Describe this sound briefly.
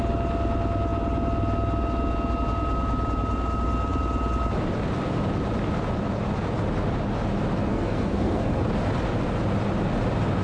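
Steady noise of a UH-1Y Venom helicopter's rotors and twin turboshaft engines, mixed with wind rush.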